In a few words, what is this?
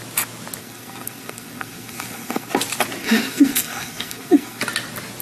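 squirrel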